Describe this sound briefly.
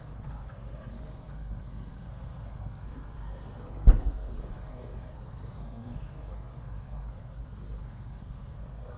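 A two-shaku (about 60 cm) firework shell.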